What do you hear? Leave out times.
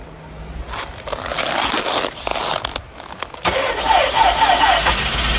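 Chery Tiggo 8 cold start at −28 °C.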